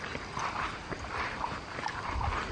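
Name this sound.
footsteps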